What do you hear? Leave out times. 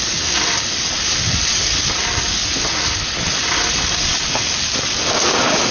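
Steak sizzling steadily on a hot steel flat-top Pit Boss griddle, with a few brief louder crackles.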